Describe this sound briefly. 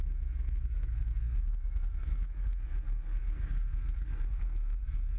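PGO 500i off-road buggy's engine running as the buggy drives along a dirt trail, heard onboard from the open cockpit. It is a deep, steady rumble whose pitch rises and falls with the throttle.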